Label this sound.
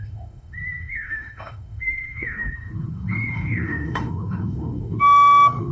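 warning buzzer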